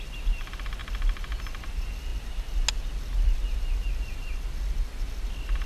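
Spincast fishing reel clicking rapidly as its handle is cranked with the anti-reverse engaged, in two runs of about a second each, one near the start and one near the end. A single sharp click falls between them.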